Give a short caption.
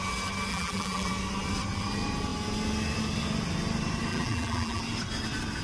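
Electric centrifugal juicer running with a steady motor hum as aloe vera gel is pushed down its feed chute.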